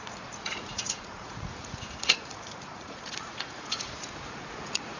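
Scattered sharp crackling pops from a wood fire's embers and the buttered bread frying in a cast iron skillet.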